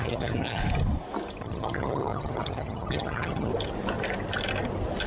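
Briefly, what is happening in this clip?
Water lapping and splashing against a rocky shoreline.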